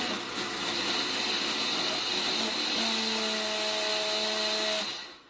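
Personal bullet-style blender running, blending a spinach-and-fruit shake, for about five seconds before winding down. A steady hum comes in partway through.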